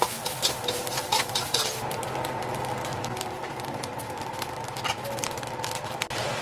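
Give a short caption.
Metal spatula scraping and stirring rice in a wok over a steady sizzle of the rice frying.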